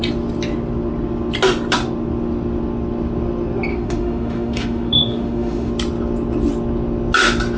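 Metal forks clicking and scraping against plates and foil food trays at a meal, with a pair of sharp clicks about one and a half seconds in and a louder pair near the end, over a steady low hum.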